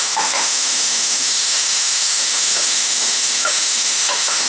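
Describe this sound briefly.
Grated bottle gourd sizzling as it fries in butter in a metal pot, with a steady high hiss.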